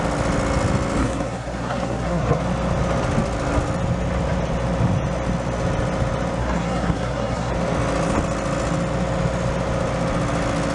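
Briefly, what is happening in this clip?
John Deere 590D excavator's four-cylinder turbo diesel engine running steadily with a steady high whine, as the boom, stick and bucket are moved.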